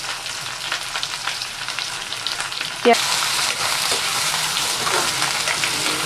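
Sliced onions sizzling and crackling in hot oil in a kadhai while being stirred with a spatula. About two and a half seconds in comes one sharp clank, and after it the sizzle is louder.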